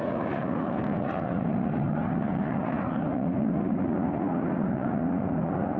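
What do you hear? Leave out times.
Panavia Tornado IDS's twin RB199 turbofans running in afterburner as the jet climbs away: a loud, steady jet roar.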